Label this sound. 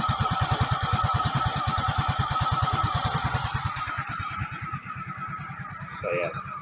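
scooter engine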